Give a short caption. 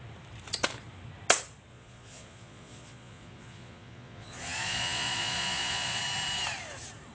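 Several sharp plastic clicks and snaps as an 18-volt battery pack is fitted to a cordless combo power tool.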